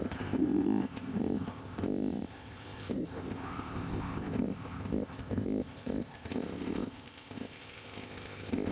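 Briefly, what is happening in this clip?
2019 KTM 300 XC-W TPI's fuel-injected two-stroke single-cylinder engine being ridden hard, revving up and down in short bursts as the throttle is opened and closed, with several quick rising whines as it pulls.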